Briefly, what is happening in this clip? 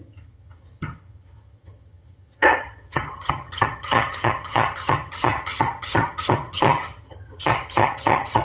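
Kitchen knife chopping onion on a wooden cutting board.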